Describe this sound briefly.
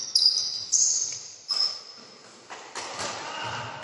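Basketball bouncing on a gym floor amid players' shouts, echoing in a large indoor hall.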